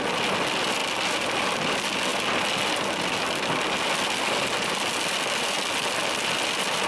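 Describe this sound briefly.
Torrential rain pouring down, a loud, steady, dense hiss that never lets up.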